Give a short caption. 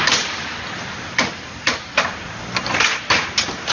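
Hammer striking a wooden pallet on a repair table.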